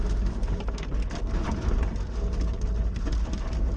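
Off-road 4x4 driving slowly along a rough, rutted track: a low engine rumble under constant crackling with many small knocks and clicks from the tyres on the stony ground and the vehicle jolting.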